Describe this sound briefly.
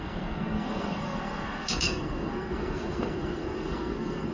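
Canister camping stove burner running with a steady hiss, with a few sharp clicks and knocks of a frying pan and utensils handled on and around it.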